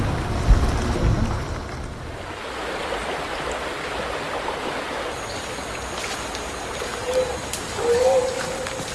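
A low vehicle engine rumble fades out in the first two seconds. It gives way to steady rainforest ambience: an even hiss with a faint high insect buzz, a short wavering call near the end, and a few sharp clicks.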